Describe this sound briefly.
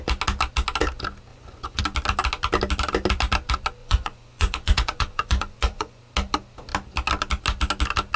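Typing on a stock MagicRefiner M31, a clear 65% mechanical keyboard with linear Philikey Ice White switches and clear keycaps.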